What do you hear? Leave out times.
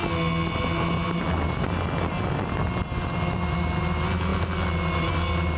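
A multirotor drone's electric motors and propellers make a loud, steady whine and buzz, heard close up through the camera mounted on the drone.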